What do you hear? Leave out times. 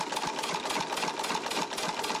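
Homemade two-stage compressed-air engine, converted from an old two-stage air compressor, running steadily on compressed air with a rapid, even, loud clatter. The clatter comes from its heavy valve springs rattling the valves against the cams.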